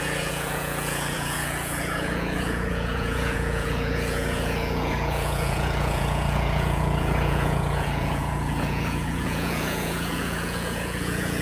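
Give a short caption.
Pressure washer running steadily, its motor and pump humming under the hiss of the water jet blasting dirt off concrete.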